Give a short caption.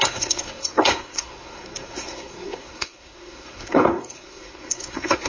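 Metal buckles and adjusters of a safety harness clicking and clinking against an aluminium seat as the harness is taken off.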